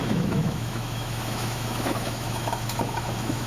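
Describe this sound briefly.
Rear-loader garbage truck's engine running steadily with a low hum, with a few light knocks.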